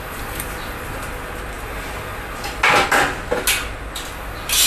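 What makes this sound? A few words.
rooster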